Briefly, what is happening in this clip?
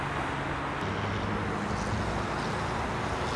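Steady freeway traffic noise: a continuous rush of tyres and engines from many passing cars and trucks.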